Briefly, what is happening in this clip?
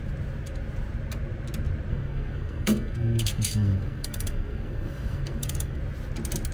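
A wrench undoing a bolt on a power wheelchair's frame.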